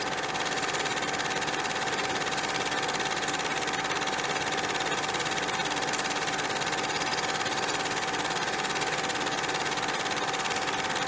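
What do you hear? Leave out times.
Steady, unchanging mechanical whirr of a small machine, with a constant high whine running through it.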